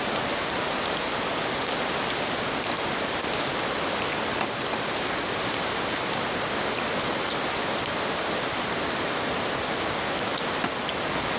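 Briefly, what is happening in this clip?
Pork intestines and pork belly sizzling on a griddle pan over a camp burner: a steady sizzle with a few sharp pops now and then.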